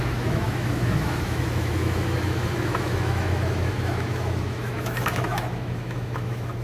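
A steady low mechanical hum, with a few light clicks about five seconds in as the wire and metal tube are handled.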